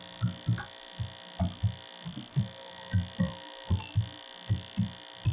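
Computer keyboard typing: about fifteen dull key taps at an uneven pace, starting just under half a second in. A steady electrical hum runs underneath.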